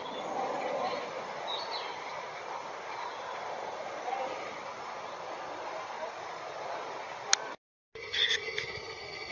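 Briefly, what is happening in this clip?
A migrating flock of common cranes calling overhead, faint calls over a steady background noise.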